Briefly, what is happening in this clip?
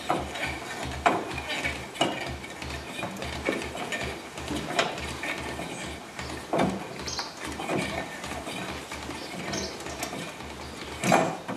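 A scissor jack being cranked up by hand with its crank rod, lifting the car.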